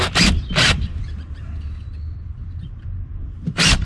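Cordless Makita drill in short trigger blips, its 7/32 bit cutting into a pilot hole in a jet ski's hull. There are three quick bursts in the first second, then one more near the end.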